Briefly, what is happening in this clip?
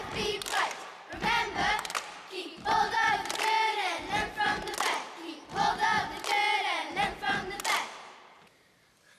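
A group of primary-school children reciting a poem together in unison, loud and emphatic.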